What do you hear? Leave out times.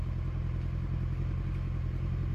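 1994 Geo Tracker's 8-valve 1.6 L four-cylinder engine idling steadily.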